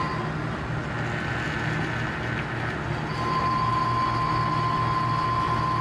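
Refrigerant vacuum pump running steadily, pulling a vacuum through the manifold gauge's low side to clear air out of an air-conditioning system after a leak. The sound grows louder and a steady high whine comes back about three seconds in.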